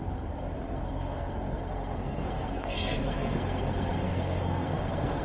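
Class 158 diesel multiple unit's underfloor diesel engines running with a steady low drone as the train pulls away from the platform, growing a little louder in the second half. A single click and a brief high squeal come about two and a half seconds in.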